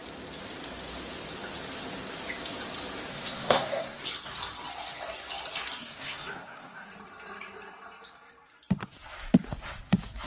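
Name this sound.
shower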